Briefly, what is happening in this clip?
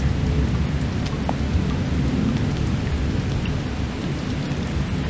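Steady rain with a continuous deep rumble of distant thunder.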